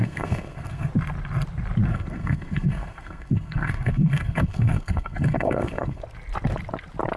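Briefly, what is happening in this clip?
Muffled underwater camera sound of a spearfisher working at a rock crevice: irregular knocks, rumbles and gurgling.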